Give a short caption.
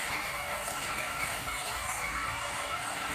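Steady outdoor street noise: traffic and the murmur of a gathered crowd.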